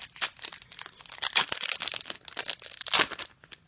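Foil trading-card booster pack being torn open by hand, its wrapper crinkling and crackling, with louder rips about one and a half seconds in and again near the three-second mark.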